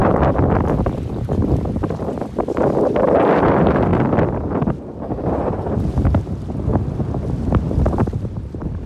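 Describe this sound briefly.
Strong gusty wind buffeting a phone microphone, a loud rumbling roar that swells and eases in repeated gusts.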